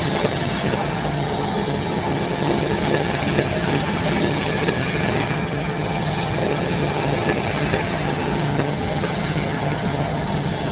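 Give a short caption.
A departing train passing close by.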